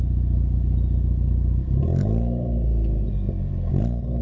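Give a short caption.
Ford Focus ST's turbocharged four-cylinder through an MBRP cat-back exhaust, recorded close to the tailpipes.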